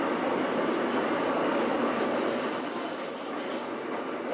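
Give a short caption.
An R160 New York City subway train runs through the station on the express track without stopping: a loud, continuous rumble of wheels on rail, with sharp high squeaks and clicks.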